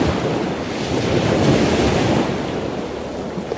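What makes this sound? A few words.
ocean waves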